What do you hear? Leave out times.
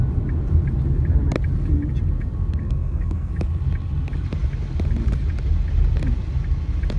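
Steady low rumble of a road vehicle in motion, heard from inside.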